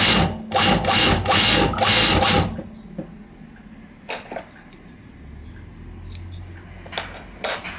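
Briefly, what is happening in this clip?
DCR942 industrial overlock machine stitching the edge of knitted fabric.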